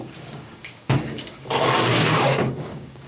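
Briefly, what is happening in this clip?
Steel motor-control cabinet door being handled and swung open.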